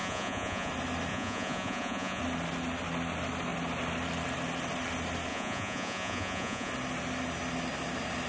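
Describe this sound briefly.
Several Bell 206B JetRanger turbine helicopters running together on the ground: a steady high turbine whine over the pulsing beat of the main rotors.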